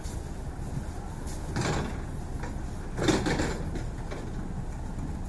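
ED4M electric multiple unit running, a steady low rumble of the running gear heard from inside the passenger car. Two brief louder swells of noise stand out, about one and a half seconds in and again about three seconds in.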